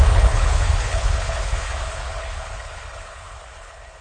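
The closing tail of a dubstep track: a low rumble and a hissing noise wash left after the last hit, fading steadily away.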